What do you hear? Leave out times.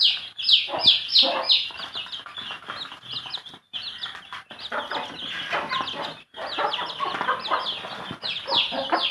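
A brood of young chicks peeping almost without pause.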